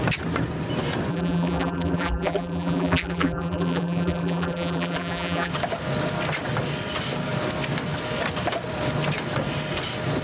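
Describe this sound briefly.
Banknote processing machinery running with a steady mechanical clatter and rapid clicks.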